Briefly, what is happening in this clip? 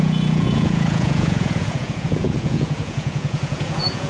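Vehicle engines in slow traffic on a flooded road.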